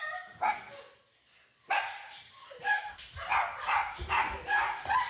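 A dog barking and yipping in short repeated calls, breaking off for about a second near the start, then barking faster and more steadily toward the end.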